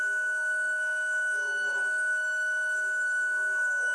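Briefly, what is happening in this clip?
Home-built CNC milling machine cutting a nylon part with an end mill: the spindle runs with a steady high-pitched whine over fainter steady tones.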